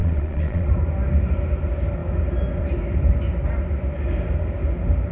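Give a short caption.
Metra commuter train heard from inside the passenger car as it runs: a steady low rumble of wheels on the track with a constant hum over it, and scattered faint ticks and squeaks.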